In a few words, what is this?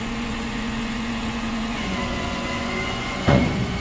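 hook-lift truck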